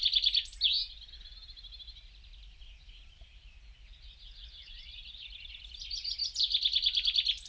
out of Chickerell and into countryside
spring, birds, Chickerell
Dorset, UK, 10 April